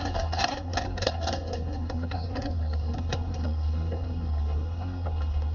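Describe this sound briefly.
GMC Yukon XL driving slowly along a rough dirt trail: a steady low engine and road rumble.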